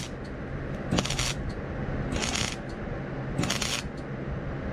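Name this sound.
welder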